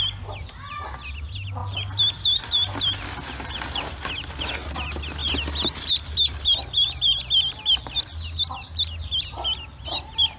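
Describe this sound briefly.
Newly hatched ducklings peeping.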